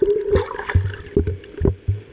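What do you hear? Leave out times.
Pool water sloshing and gurgling against an action camera's waterproof housing, heard muffled from inside it, with many small knocks and clicks as the housing bobs and gets bumped.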